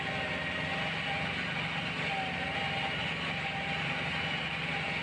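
Farm tractor engine running steadily, heard close up from the tractor's own seat while tilling a field.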